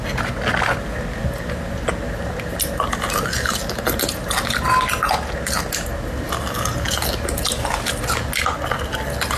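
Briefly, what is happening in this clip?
Close-miked chewing and biting of roasted beef bone marrow, with wet mouth sounds and occasional clicks of a small metal utensil against the bone. The chewing comes in irregular bursts, a few of them louder.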